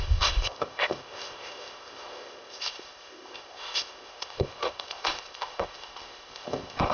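Scattered light clicks and taps from hands and a small clay spice pot over a wooden cutting board of minced meat being seasoned, the sharpest about four and a half and six and a half seconds in. A low rumble at the start stops about half a second in.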